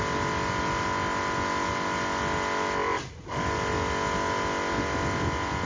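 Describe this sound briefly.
Kärcher K 5.20 M electric pressure washer running, its motor and piston pump giving a steady hum with a constant tone, while the lance sprays a jet of water.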